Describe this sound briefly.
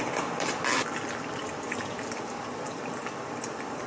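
Pineapple chunks dropped into a blender jar of fruit and greens.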